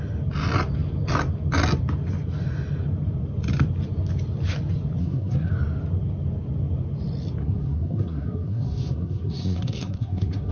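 Scissors snipping through vinyl along a marked cutting line. The cuts come as a string of separate short snips with pauses between them, some in quick clusters.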